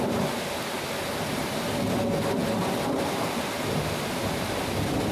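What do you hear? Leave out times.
Thunder rumbling over steady rain.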